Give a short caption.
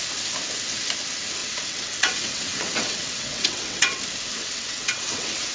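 Sliced potatoes and onions sizzling in a frying pan, with repeated clicks and knocks as they are stirred and turned with chopsticks against the pan.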